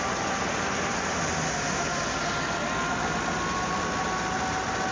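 Wheat thresher running off a Fiat 640 tractor's diesel engine: a steady, dense mechanical din of the engine, the spinning threshing drum, belts and pulleys, with a few faint steady hum tones.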